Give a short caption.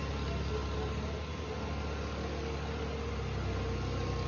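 Kubota 5501 and New Holland 3600 diesel tractor engines running hard under full load as the two tractors, chained together, pull against each other.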